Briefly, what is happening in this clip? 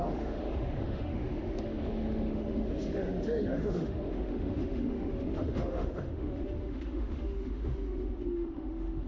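Wind rushing over the microphone while riding an e-bike along a paved path.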